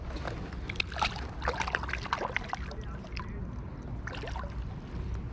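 Water splashing close at hand in irregular bursts, mostly in the first half and again briefly near the end, over the steady rush of a flowing river.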